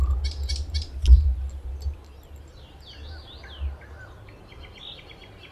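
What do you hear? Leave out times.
Nightingales singing: a mix of short whistles, chirps and a fast run of repeated notes.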